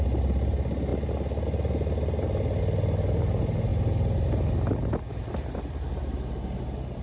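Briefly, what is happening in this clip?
Vehicle engine and road noise while driving uphill on a mountain road.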